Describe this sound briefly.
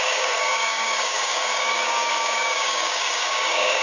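Motorized 1:4 scale Haynes Porsche flat-six model engine kit running: its small electric motor whirring as it drives the plastic crankshaft, pistons and valves, with a whine that wavers up and down in a slow, regular cycle.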